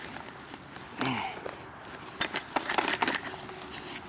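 Hands stirring and kneading a damp mix of fishing groundbait and wet soil in a plastic bucket: gritty rustling and crunching, with a quick run of crackly scrapes and clicks about halfway through.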